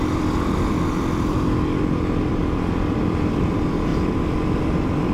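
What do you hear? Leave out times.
Suzuki DR-Z400E single-cylinder four-stroke dirt bike engine pulling away.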